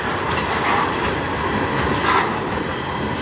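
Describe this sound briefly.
Freight cars of a manifest train rolling past close by: a continuous rumble of steel wheels on rail, with a steady run of clicks and clacks as the wheel trucks pass over rail joints, and a faint thin wheel squeal at times.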